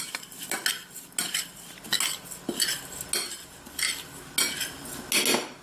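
A metal spoon stirring dry rolled oats and protein powder in a ceramic bowl, clinking sharply against the bowl about every half second, with the soft scrape of the oats in between.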